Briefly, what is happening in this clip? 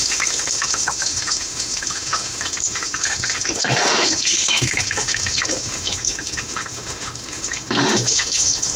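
Breaded cow's brain pieces frying in hot oil in a pan: a steady sizzle dense with small crackles and pops, swelling louder several times.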